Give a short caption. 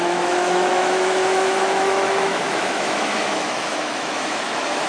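Steady rushing background.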